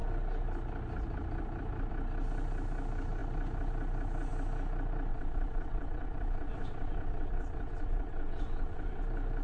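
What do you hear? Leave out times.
Mercedes-Benz Citaro city bus heard from inside, its diesel engine and driveline rising in pitch as the bus accelerates hard.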